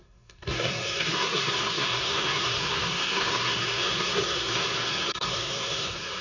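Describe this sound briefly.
NutriBullet personal blender pureeing tomatoes, chile and onion into a sauce: a few clicks as the cup is seated on the base.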